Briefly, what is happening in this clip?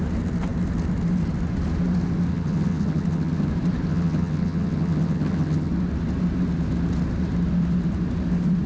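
Cabin noise of a Boeing 737-800 landing, heard from a window seat over the wing: a steady rumble of the engines and airflow on short final.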